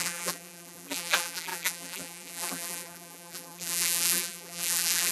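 Handling of a cardboard shipping box and its packaging: a scrape of cardboard, a few sharp taps and clicks, then two longer rustles of a clear plastic bag being pulled off the boxed figure about three and a half seconds in.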